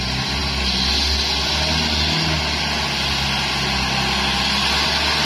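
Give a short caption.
A four-wheel-drive pickup's engine working under a heavy load of oil palm fruit bunches on a muddy track.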